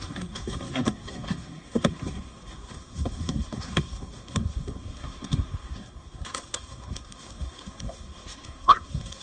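Sheep being handled in a wet holding pen: irregular knocks, clatters and shuffling, with two short rising squeaks near the end.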